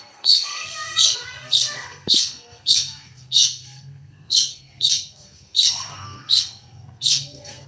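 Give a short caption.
Pet budgerigars chirping.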